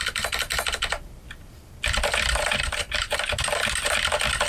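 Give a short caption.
Gateron Silent Yellow silent linear keyboard switches being pressed.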